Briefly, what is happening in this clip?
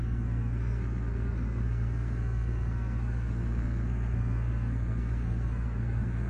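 John Deere 6175M tractor's six-cylinder diesel engine running steadily, with a few faint clicks along the way.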